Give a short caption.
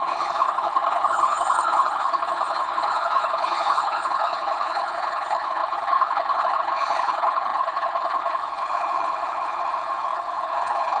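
OO gauge model diesel locomotive hauling tank wagons along the track: a steady running noise of the motor and the wheels rattling over the rails.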